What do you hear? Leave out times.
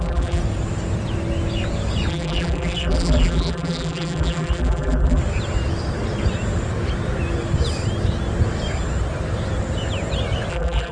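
Small birds chirping in quick short notes over a low wind rumble on the microphone.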